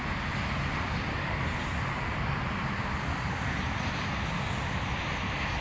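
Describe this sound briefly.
Steady road traffic noise: a constant low rumble of vehicles that does not rise or fall.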